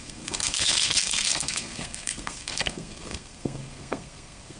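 Crinkling and rustling of paper and plastic snack packaging being handled, a dense crackle from about a second in that thins to a few light clicks and rustles.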